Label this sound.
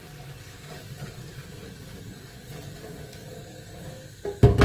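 pouring water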